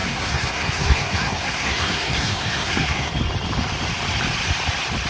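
Steady background noise: a low, flickering rumble under an even hiss, with no distinct tool or metal sounds standing out.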